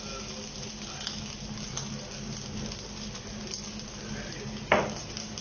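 Rice cake frying in a nonstick pan, a soft, steady sizzle and crackle, over a low steady hum. A single sharp knock comes about four and a half seconds in.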